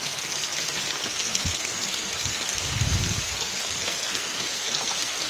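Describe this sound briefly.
Steady rain falling on tree leaves and a tiled roof, with water running off the roof edge: an even hiss with scattered patter of drops.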